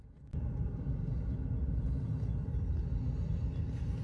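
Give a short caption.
Steady low vehicle rumble heard from inside a moving car.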